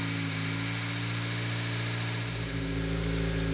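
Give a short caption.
2022 Honda Civic Si's turbocharged 1.5-litre four-cylinder, just fitted with a new downpipe, running on its first start.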